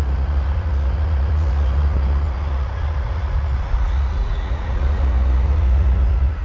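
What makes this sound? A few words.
truck engine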